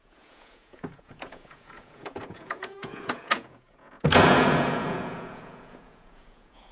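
Wooden wardrobe door slamming shut with a heavy boom that dies away slowly over about two seconds, after a few light knocks and clicks as it is pulled to.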